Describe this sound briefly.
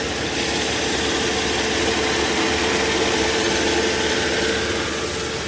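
Mercedes-Benz ML 320's 3.2-litre V6 idling steadily, heard from inside the cabin.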